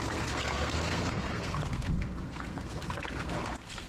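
Water splashing and trickling beside a kayak as a hand trails through it, over a low rumble. About three and a half seconds in it turns quieter, to the drips and small splashes of a kayak paddle.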